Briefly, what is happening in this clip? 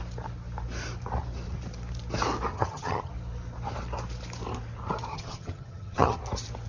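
A dog close to the microphone, sniffing and breathing in short irregular bursts, over a steady low hum.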